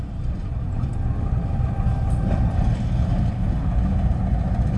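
Diesel locomotive running and moving along the track, its deep engine rumble growing louder.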